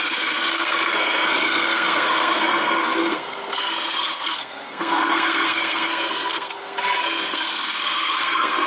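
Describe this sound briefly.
Hand-held lathe tool cutting into a spinning poplar blank on a wood lathe: a continuous rasping hiss of wood being cut over a steady hum.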